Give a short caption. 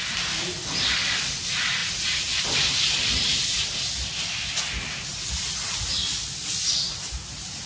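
Hose spray nozzle hissing as water is sprayed over a horse's wet coat.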